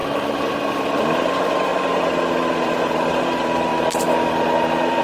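Cessna 172S's Lycoming four-cylinder engine idling during the landing rollout, heard in the cabin, with a steady whine that slowly drops in pitch. There is one brief sharp click about four seconds in.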